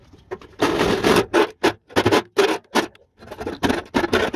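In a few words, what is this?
power tool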